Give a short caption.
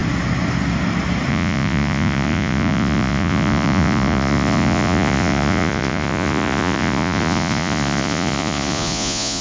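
V/Line Sprinter diesel railcar: a low engine hum.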